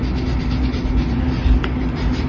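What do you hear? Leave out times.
Brown coloured pencil shading on paper.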